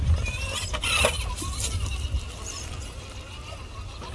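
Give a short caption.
Axial SCX10 III RC rock crawler's electric motor and gearbox whining as it crawls over rocks, the pitch rising and falling with the throttle, over a steady low rumble.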